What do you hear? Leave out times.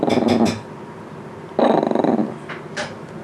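Eight-week-old Shiba Inu puppy growling in a play bow.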